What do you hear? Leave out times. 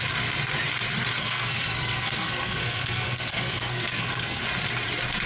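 Rice and toppings sizzling in a hot earthenware pot (ttukbaegi) over a gas burner.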